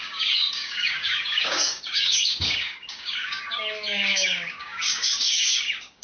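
Birds chirping and squawking in a busy run of quick, high calls, with one short falling call about four seconds in.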